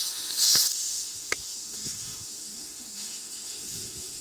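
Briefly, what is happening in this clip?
Goat blood poured into hot oil and fried small onions in a clay pot over a wood fire, sizzling loudly.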